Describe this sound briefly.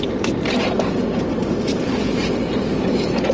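Steady low hum in a car's cabin.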